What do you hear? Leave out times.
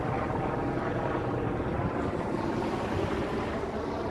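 A motor engine droning steadily, with small waves washing on the sand under it.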